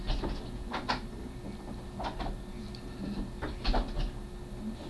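Short creaks and knocks, about eight in uneven pairs, with low thuds under them, as a person shifts and jerks about in an office chair.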